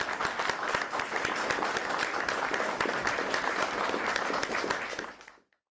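Audience applauding, many hands clapping at once, until the sound cuts off abruptly about five seconds in.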